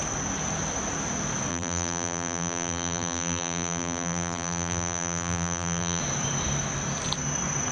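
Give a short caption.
Steady, unbroken high-pitched drone of an insect chorus in the forest.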